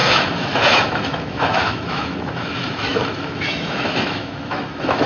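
Steady machinery rumble of a steamship's coal-fired boiler room, with several scrapes of coal shovels as stokers feed the furnaces.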